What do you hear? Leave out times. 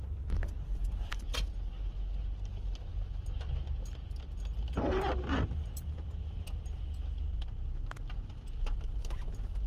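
Low steady rumble of a car driving, heard from inside the cabin, with many scattered light clicks and jingles.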